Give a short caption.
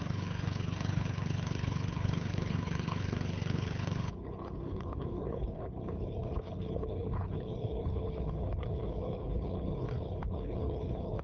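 The small gasoline engine of a 2.5-inch Proline gold dredge running steadily, with water rushing.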